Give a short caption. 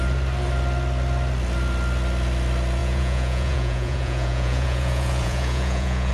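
Bobcat S130 skid steer's Kubota V2403 four-cylinder diesel running steadily as the machine drives and turns.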